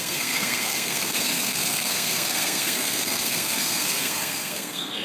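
A steady, even rushing hiss that fades away about four and a half seconds in, with faint voices beneath it and a couple of sharp clicks near the end.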